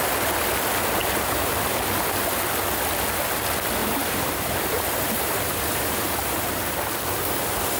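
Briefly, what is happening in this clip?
Muddy rainwater flood torrent rushing and tumbling down a rocky mountain gully between boulders: a steady, full rushing of water with no let-up.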